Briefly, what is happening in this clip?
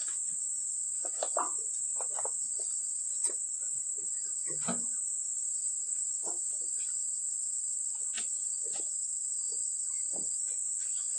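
Steady high-pitched insect drone, with scattered knocks and thuds as oil palm fruit bunches are thrown up onto a truck's load.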